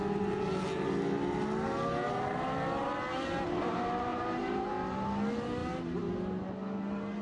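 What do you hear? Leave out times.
Historic Formula One cars' racing engines at high revs, the engine notes climbing and dropping back again and again as the cars accelerate through the gears.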